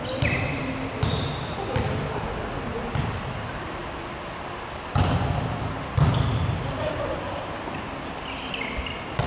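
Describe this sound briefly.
A volleyball being struck by hands and hitting the hard court floor, sharp slaps scattered through the rally play, with players calling out and talking between hits.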